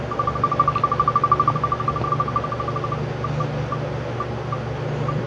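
The wheelofnames.com spinning wheel ticking as it turns. A fast run of short, high ticks, over ten a second, slows as the wheel loses speed and thins out to single ticks until it stops about five seconds in.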